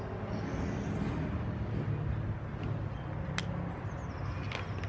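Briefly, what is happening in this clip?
Outdoor ambience with a steady low rumble of distant road traffic. Paper and small stationery are handled on a table.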